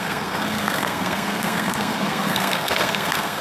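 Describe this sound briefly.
A bicycle riding off on pavement.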